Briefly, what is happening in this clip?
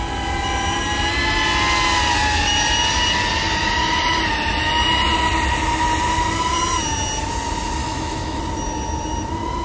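Small FPV quadcopter's motors (DYS 1306 4000KV) and three-blade 3-inch props whining in flight. The pitch wavers with the throttle and the whine is loudest as the drone comes close.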